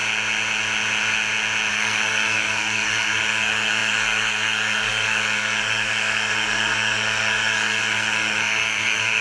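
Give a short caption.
Paramotor engine and propeller running at a steady speed in flight, a constant droning hum that holds the same pitch throughout.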